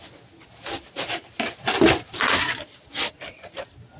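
A run of short scuffs and scrapes, loudest near the middle.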